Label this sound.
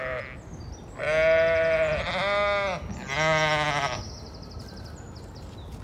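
lamb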